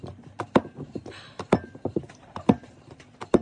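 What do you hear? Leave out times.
Wooden rolling pin knocking and clacking on a round board while rolling out momo dough wrappers.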